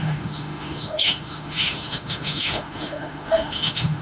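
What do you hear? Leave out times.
Kitchen knife scraping and cutting the skin off a fresh root, galangal or ginger: a string of irregular short, sharp scrapes and clicks.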